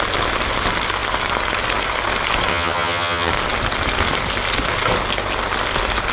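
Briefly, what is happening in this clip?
Stir-fry of chicken and vegetables simmering in a thin sauce in an electric skillet: a faint, steady sizzle with small scattered pops, as a spoon stirs through the food.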